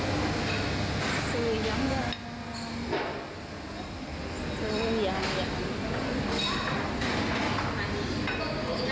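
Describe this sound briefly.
Busy restaurant din: background chatter with dishes and cutlery clinking over a steady low hum.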